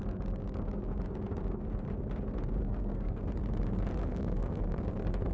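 Distant roar of a SpaceX Falcon 9 rocket's first stage, its nine Merlin engines under full thrust during ascent, heard as a steady low rumble.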